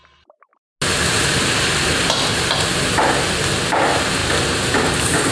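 After about a second of quiet, sliced king oyster mushrooms with peppers and onion sizzle steadily as they are stir-fried in a stainless steel wok, with a few short spatula knocks and scrapes against the pan.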